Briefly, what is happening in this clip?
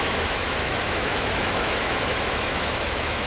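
Gentle Baltic Sea surf: small waves breaking along a shallow sandbar and washing over the shallows in a steady, even hiss.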